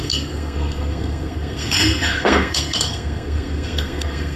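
Stainless steel chopsticks clinking against a ceramic bowl while picking up chicken, with a few sharp clinks about halfway through, over a steady low hum.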